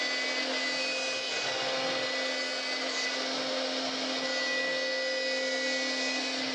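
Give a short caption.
CNC router spindle running steadily while its bit carves into wood: a constant machine whine with held tones over the hiss of cutting.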